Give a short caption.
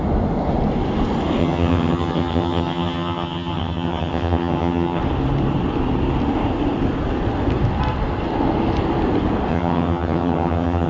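Wind rushing over the microphone of a moving bicycle, with steady road noise underneath.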